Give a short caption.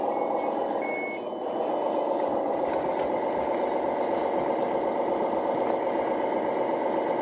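RC scale wheel loader's hydraulic pump and motors whining, the pitch dipping and rising as it works, with a reversing beeper sounding in three short runs of beeps as it backs up.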